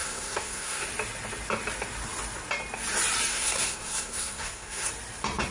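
A wooden spoon stirs chopped onions and meat frying in oil in a stainless steel pot, over a steady sizzle. The spoon knocks against the pot now and then, with a quick run of four knocks about five and a half seconds in.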